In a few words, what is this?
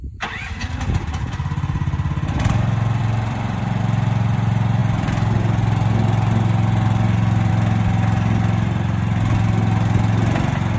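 excavator engine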